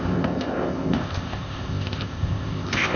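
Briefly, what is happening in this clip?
A boat's motor running steadily as a low rumble, with wind on the microphone.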